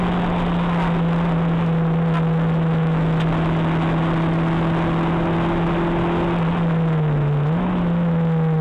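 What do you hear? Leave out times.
Acura RSX Type-S's K20A2 2.0-litre four-cylinder engine heard from inside the cabin on track, running hard at steady revs under heavy road and wind noise.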